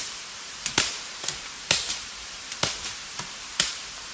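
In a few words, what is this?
machete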